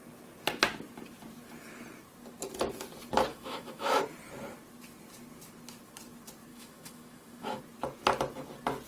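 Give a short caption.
Small clicks, scrapes and taps of a hex driver and small bolts being handled and screwed into a carbon-fibre quadcopter frame plate, coming in scattered clusters with a few louder knocks.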